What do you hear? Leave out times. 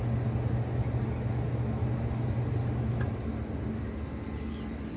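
1996 Bard three-ton wall-mount heat pump running in cooling mode: a steady low compressor hum under the rush of the outdoor fan.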